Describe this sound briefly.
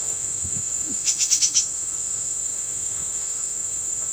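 Insects droning steadily at a high pitch.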